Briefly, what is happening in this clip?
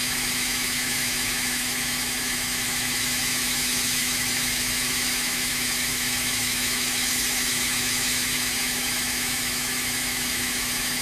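Hot air rework station blowing a steady stream of hot air onto a surface-mount polymer tantalum capacitor, melting its solder to take the failed part off a logic board: a loud, even hiss of air over a constant hum.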